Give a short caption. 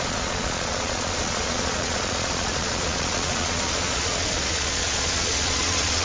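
Traffic on a slushy, snow-covered street: a steady engine hum throughout.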